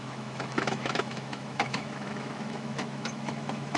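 Miniature railway train running along the track: irregular sharp clicks of the wheels over the rail joints, over a steady low hum.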